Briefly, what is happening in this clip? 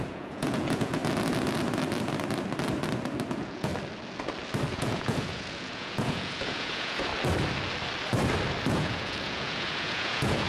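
Fireworks display of aerial shells bursting in rapid succession, dense bangs over a steady crackling hiss.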